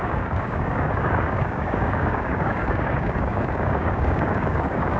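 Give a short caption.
Steady road and wind noise from a moving car, with a low rumble of wind buffeting the microphone.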